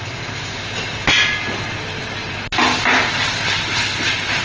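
Vegetables and ginger-garlic paste sizzling in oil in a metal pot while being stirred with a spoon, which knocks sharply against the pot about a second in and again near three seconds.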